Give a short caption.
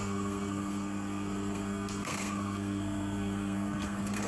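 Industrial sewing machine: a steady motor hum throughout, with a few short runs of stitching through satin.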